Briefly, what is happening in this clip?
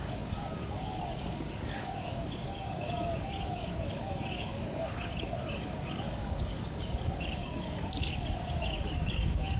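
Countryside wildlife ambience.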